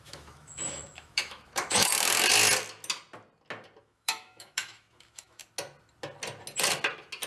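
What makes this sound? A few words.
power ratchet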